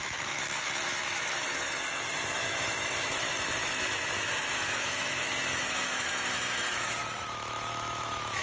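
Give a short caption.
Two corded rotary hammers, a Bosch and a Makita, hammer-drilling at once into a concrete block: a steady, loud mechanical din with several whining motor tones.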